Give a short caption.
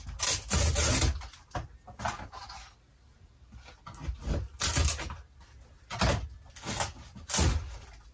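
Water-rotted wooden framing around a motorhome's cab-over window being pulled and torn out by hand: irregular cracks, crunches, scrapes and knocks in clusters, with short pauses between them.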